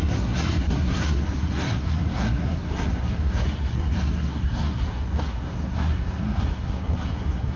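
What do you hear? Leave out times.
Freight train wagons rolling past: a steady low rumble with a rhythmic clickety-clack of wheels over rail joints.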